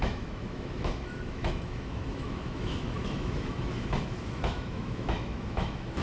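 Long multi-car passenger train rolling slowly past on the station track. Its wheels strike the rail joints in a regular clickety-clack over a steady rumble. The rumble grows louder near the end.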